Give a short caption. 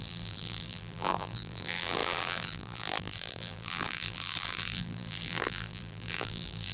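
Hands squeezing and crumbling pressed baking soda chunks into loose powder. The sound is soft, dry crunching and crackling in quick, irregular succession, with a few sharper cracks and a faint hiss of powder sifting.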